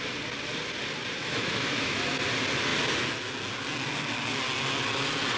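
A pack of motocross bikes' two-stroke engines revving hard together as they accelerate away from the start, a dense continuous roar that swells a little about one and a half seconds in.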